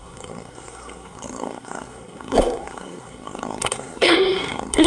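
Domestic cat purring softly while curled up resting, with one sharp tap about two and a half seconds in and a brief rustle near the end.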